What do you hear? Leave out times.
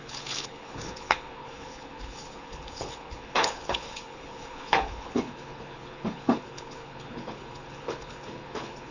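Bagel dough being pressed and flattened by gloved hands on a stainless steel worktable: scattered soft pats and taps.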